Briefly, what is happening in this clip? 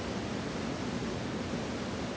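Steady, even rushing noise, heaviest in the low range, with no distinct knocks or calls standing out.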